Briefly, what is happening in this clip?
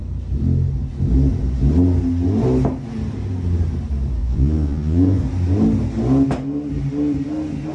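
2013 Ford Focus ST's turbocharged 2.0-litre four-cylinder idling through a 2.5-inch Magnaflow exhaust.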